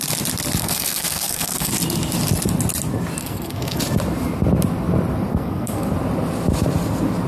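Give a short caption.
Clear plastic bag crinkling and crackling as it is handled and opened to take a watch out. Later, the crinkling gives way to a few scattered sharp clicks and taps as the metal watch and its mesh band are handled.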